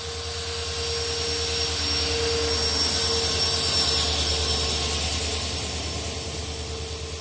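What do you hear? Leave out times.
WDP4D diesel-electric locomotive approaching and passing close by.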